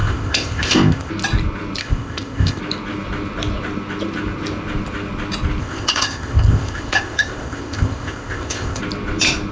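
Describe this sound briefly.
Metal spoons clinking and scraping against ceramic plates and bowls during a meal, many short sharp clinks scattered irregularly throughout, over a steady low hum.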